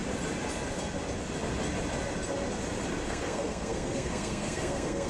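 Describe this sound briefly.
Coal train's hopper cars rolling past close by: a loud, steady rumble of steel wheels on the rails.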